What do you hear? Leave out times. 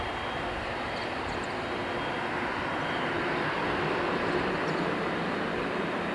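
Boeing 767-300 airliner's jet engines running with a steady rushing noise as it rolls along the runway after landing.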